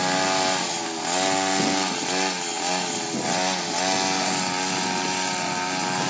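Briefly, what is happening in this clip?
Two-stroke petrol string trimmer running, its engine pitch dipping and rising again and again as the throttle is worked and the line cuts grass, with steadier stretches between.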